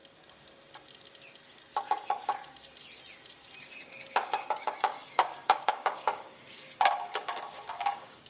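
A soot-blackened glass bottle clinking: three bursts of quick, sharp taps with a glassy ring, about one and a half, four and six and a half seconds in.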